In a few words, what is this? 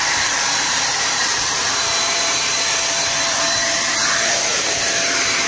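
spray gun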